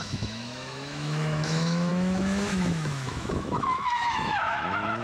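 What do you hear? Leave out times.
ZAZ Tavria hatchback with a 1.6-litre engine on slick tyres driven hard through an autoslalom course. The engine revs climb and fall back several times, and the tyres squeal in the turns.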